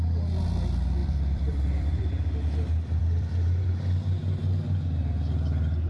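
Cheetah PRTL, the Dutch Gepard-type tracked anti-aircraft tank, driving past close by, its diesel engine running with a deep, steady note.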